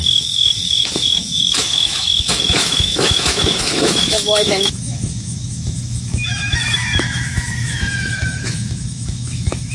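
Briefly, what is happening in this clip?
A steady, pulsing insect chorus of crickets or katydids with the soft, irregular hoofbeats of a Tennessee Walking Horse on dirt.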